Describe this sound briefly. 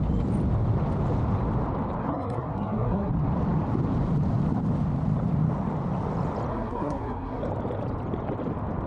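Wind buffeting the microphone.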